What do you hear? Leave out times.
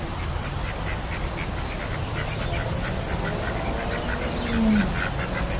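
Ducks quacking in a rapid run of short calls.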